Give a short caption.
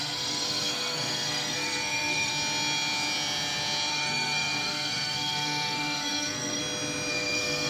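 CNC chair-leg sanding machine running: a steady whir of its spindle motors and sanding heads with several high tones that shift in pitch a few times.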